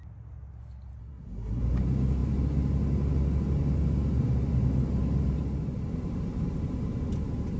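Steady low rumble of road and engine noise heard inside the cab of a Dodge Ram 2500 pickup while driving, starting abruptly about a second in after a quieter moment.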